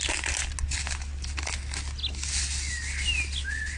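Paper seed packet rustling and crinkling as seeds are handled, in several quick crisp bursts over the first second and a half. Then a bird chirps several times with short up-and-down calls.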